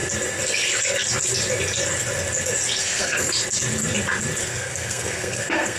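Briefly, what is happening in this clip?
Bathroom sink tap running while water is splashed onto a face with the hands, making many small splashes throughout.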